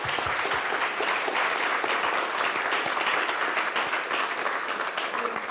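Audience applauding: many hands clapping in a dense, steady patter that dies away near the end.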